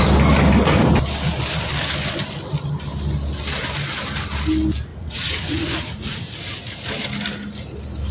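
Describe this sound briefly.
Dry, brittle vegetable leaves rustling and crackling as hands sweep them around a wicker basket, with the crinkle of a thin plastic bag being handled, in irregular bursts.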